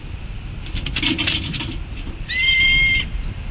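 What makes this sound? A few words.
hawk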